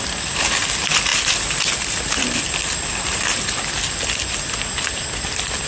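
Outdoor ambience over dry leaf litter: irregular small crackles and clicks, like dry leaves being rustled and stepped on, over a steady thin high-pitched tone and a light hiss.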